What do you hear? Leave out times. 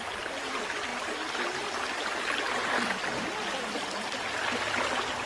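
Steady rush of a stream's flowing water.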